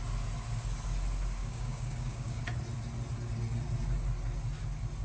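Buick 350 V8 in a 1971 Skylark idling steadily, with its electric radiator fan and heater blower running. A faint click about two and a half seconds in.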